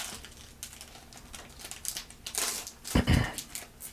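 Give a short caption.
Foil Pokémon TCG booster pack wrapper crinkling and being torn open by hand: irregular crackles throughout.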